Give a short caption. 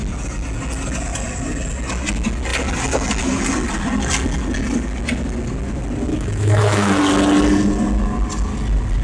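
Car engine and road noise heard from inside the cabin while driving, a steady low rumble with a few light clicks and rattles.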